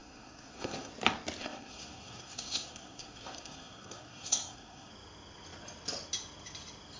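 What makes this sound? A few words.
broken glass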